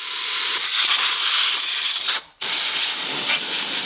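High-pressure cleaning jet hissing steadily while soot is cleaned out of a diesel generator. It cuts out for an instant about halfway through, then resumes.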